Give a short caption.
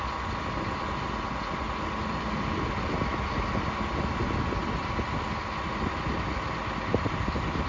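Caterpillar 12H motor grader's six-cylinder diesel engine running steadily while its hydraulics raise and lower the moldboard blade, with a steady whine over the engine rumble.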